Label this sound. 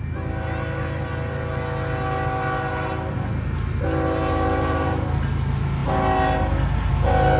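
freight train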